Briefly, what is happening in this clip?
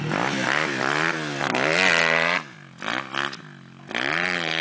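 Honda CRF50 pit bike's small single-cylinder four-stroke engine revved hard in four or five short, even bursts of throttle during a two-up wheelie. Later it gives way to an uneven, wavering mix of engine and voices.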